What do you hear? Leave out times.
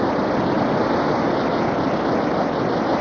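Water released through the Oker dam's outlets in two jets, crashing into the foaming basin below.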